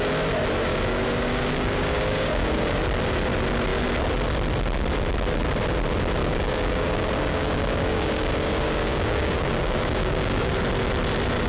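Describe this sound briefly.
Onboard sound of an Oreca FLM09 Le Mans prototype's GM V8 engine at racing speed, very loud, its pitch climbing through the revs and dropping at each gear change several times, under heavy wind and road noise.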